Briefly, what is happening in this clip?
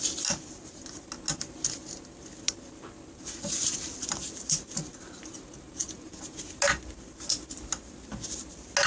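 Irregular sharp metal clicks and taps of a small screwdriver and gloved hands working at a snowmobile engine's piston and connecting rod while the piston is removed, mixed with rustling handling noise. A faint steady hum runs underneath.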